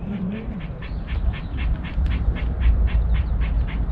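A rapid, evenly spaced series of short, high animal calls, about six a second, starting about a second in and running on, over a steady low rumble. A voice speaks briefly at the start.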